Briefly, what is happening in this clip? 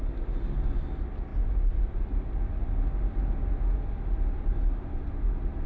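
Steady noise of a car driving at speed, heard from inside the cabin: a deep engine and road rumble with tyre and wind noise over it.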